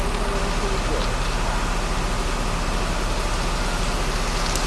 Berlin, Stralau - transport ship engine
transport ship diesel engine ideling at the river bank. joggers and bikers.
Berlin, Deutschland, 25 July 2010